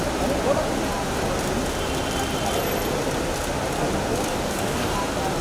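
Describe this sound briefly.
Indistinct voices over a steady background hubbub.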